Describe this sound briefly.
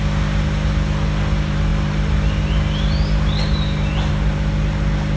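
Steady low hum under an even hiss.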